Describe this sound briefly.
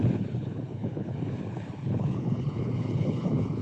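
Engine of a lobster-style workboat droning steadily as it motors past through the inlet, with wind buffeting the microphone.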